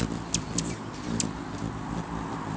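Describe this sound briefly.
Rufous hummingbirds hovering and squabbling around a feeder: a low, wavering hum of beating wings under many quick, sharp, high chip calls.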